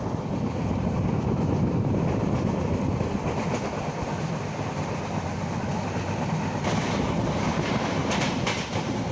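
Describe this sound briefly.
LHB passenger coach running at speed, heard from an open coach doorway. A steady rumble and rush of wheels on rail, with occasional clacks over rail joints.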